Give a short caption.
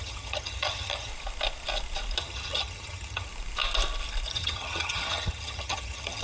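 Irregular clicks and light taps of hand tools and bolts being worked on an engine, over a low steady rumble.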